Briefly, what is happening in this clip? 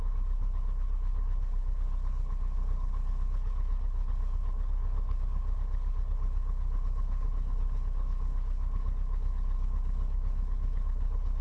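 Piper PA-28-140 Cherokee's four-cylinder Lycoming engine and propeller running steadily at low, idle-like power while taxiing, heard from inside the cabin. A thin steady whine sits above the engine drone.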